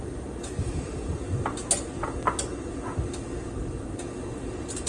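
A few light clicks and taps, mostly in a cluster about two to three seconds in, as shredded cheese is sprinkled by hand over a ceramic baking dish, over a steady low hum.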